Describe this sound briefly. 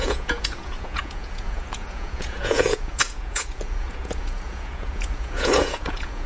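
Close-miked eating sounds.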